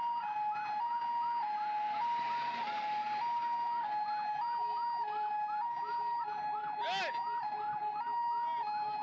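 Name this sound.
siren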